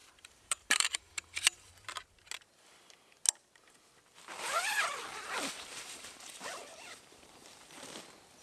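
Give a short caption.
Scattered sharp clicks and taps as a metal tent pole is handled.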